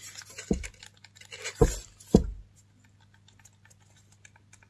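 Fingers handling a white plastic handheld device: small plastic clicks and scratches throughout, with three louder knocks about three-quarters of a second, two seconds and two and a half seconds in.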